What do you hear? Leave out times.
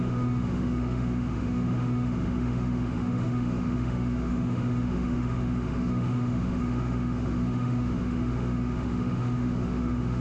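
Ford Tri-Motor's radial engines and propellers running steadily in cruise flight, heard inside the cabin, with a regular pulsing beat in the drone.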